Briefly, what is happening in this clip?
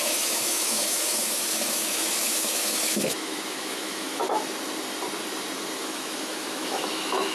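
Kitchen tap running water over a raw whole chicken in a stainless steel sink.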